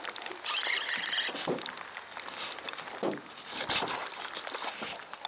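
Spinning reel being cranked in short spells as a hooked fish is reeled in to the boat, with two sharp knocks, the louder about three seconds in.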